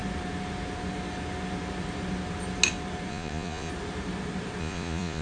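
Steady mechanical hum of commercial kitchen ventilation, with a single light clink of a utensil against a dish about three seconds in.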